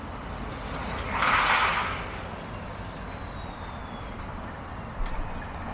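Steady rumble of highway traffic, with a loud hiss lasting about a second, some one and a half seconds in.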